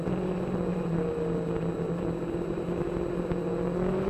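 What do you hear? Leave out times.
Onboard sound of a Legend race car's Yamaha motorcycle engine running hard, its revs climbing and dropping again and again through gear changes.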